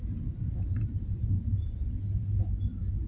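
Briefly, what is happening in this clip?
Small birds chirping in short, scattered calls, over a steady low rumble.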